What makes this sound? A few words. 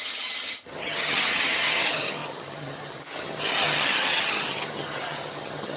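rotary tool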